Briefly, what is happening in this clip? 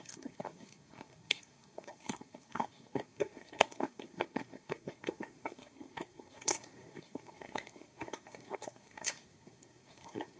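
Close-up biting and chewing of a dry, crumbly grey piece of edible 'Turkistan tile' clay: a steady run of small, sharp, irregular crunches.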